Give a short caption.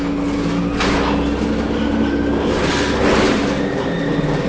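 Cabin of a 2007 Orion VII diesel-electric hybrid bus under way: a steady drone from the drive.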